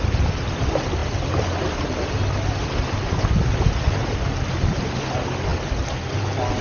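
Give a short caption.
Steady wind buffeting the camera microphone and water rushing and splashing past the hulls of a Hobie Tiger F18 catamaran under sail.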